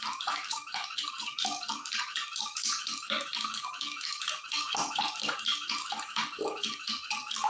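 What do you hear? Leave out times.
Water running and splashing steadily, a continuous crackly splashing hiss full of small rapid spatters.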